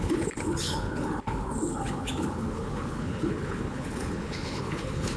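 Female white-bellied seedeater (chorão) giving a few short, high chirps in its cage: the 'xaxando' call of a female in breeding condition.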